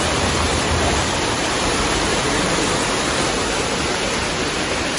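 A shallow river rushing steadily over rocks.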